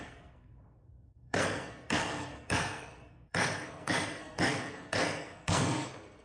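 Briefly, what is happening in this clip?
Hammer blows on a steel race driver, driving a heated carrier bearing down onto a differential carrier through an old bearing's inner race.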